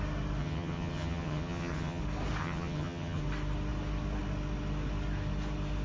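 Steady low electrical hum with a constant hiss, the kind of drone given off by running pumps or other mains-powered equipment, with a few faint clicks.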